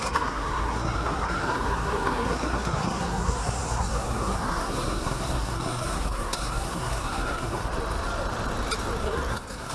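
Heavy sand-hauling dump trucks driving past: a steady low engine rumble with road and tyre noise.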